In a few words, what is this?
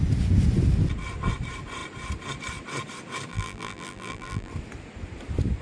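sawing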